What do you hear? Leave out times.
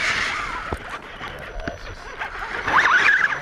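Electric RC rock crawlers (an Axial Wraith and a Losi Twin Hammers) climbing over rocks. The motors and gears whine, rising and falling in pitch with the throttle, and there are scattered knocks and scrapes of tyres and chassis against the rock.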